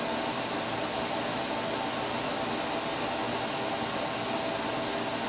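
Steady fan-like whir with a few faint steady tones running through it. It drops a little in level near the end.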